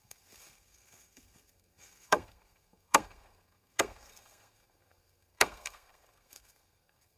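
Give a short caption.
An axe chopping into wood.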